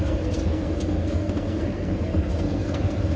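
Steady low rumble of a motor vehicle, with a few faint ticks over it.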